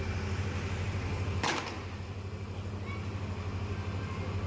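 A steady low mechanical hum with an even pulse, like an engine running, and one sharp crack about one and a half seconds in.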